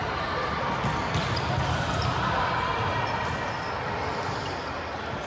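Ambience of a volleyball gym in a large hall: a steady background of voices and players' movement, with two sharp ball impacts, about one and four seconds in.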